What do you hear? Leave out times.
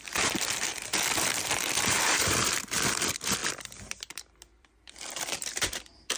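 Plastic candy bags crinkling as they are picked up and handled, in irregular bursts with short lulls between.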